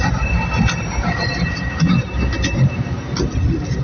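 Footsteps and scattered knocks as a passenger climbs the stairs inside a double-decker bus, over the bus's low steady rumble. A faint steady high tone runs through the middle.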